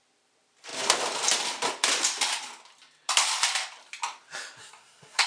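Steel bar clamps clattering and clanking against each other and the bench as they are handled. After a short quiet there is a dense jumble of metal clatter for about two seconds, another burst a little after that, then several single clanks.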